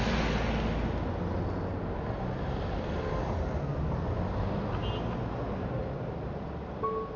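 A car passing close by with a rushing whoosh at the start, then a steady traffic rumble that slowly fades.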